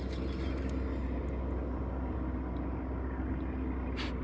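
Boat motor running with a steady low drone, with a few light clicks near the end.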